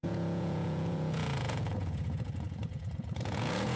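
A car engine running at a steady pitch, then revving hard with a fast throbbing note from about one and a half seconds in, its pitch sweeping upward as it accelerates near the end.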